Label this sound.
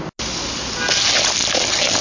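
frying oil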